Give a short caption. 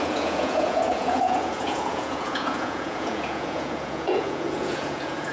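Boiled water being poured into glass canning jars.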